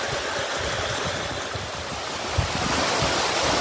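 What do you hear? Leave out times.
Small waterfall and stream splashing over rock.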